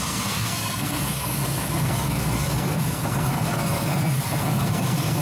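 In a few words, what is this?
train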